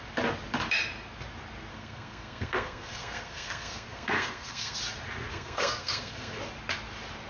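Household items being handled: irregular clattering knocks of plastic and metal kitchenware, about eight sharp strikes, with one short high squeak less than a second in.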